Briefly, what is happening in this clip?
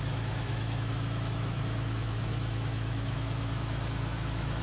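1955 Jaguar XK140's 3.4-litre twin-cam straight-six running at a steady fast idle while still cold, its auxiliary starting carburettor holding the revs up.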